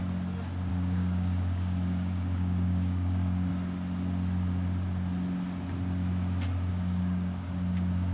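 Diesel machinery of moored Léopard-class navy training ships running at idle: a steady low hum with a few light clicks over it.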